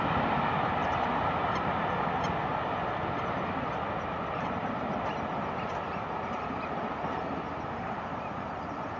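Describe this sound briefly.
Steam locomotive Duchess of Hamilton, an LMS Princess Coronation-class Pacific, running on the main line with its special train.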